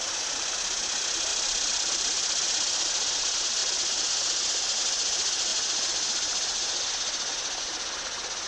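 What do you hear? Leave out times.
Stream water spilling and splashing steadily over a low rock ledge, a small cascade only a few feet high.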